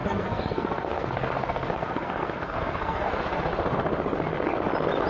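Bell UH-1 "Huey" military helicopter running on the ground or at low hover, its two-bladed main rotor beating in a rapid, even chop over turbine noise, a little louder near the end.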